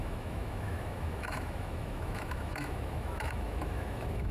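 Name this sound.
bird pecking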